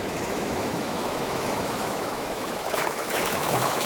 Recording of the sea into a rocks breakwater.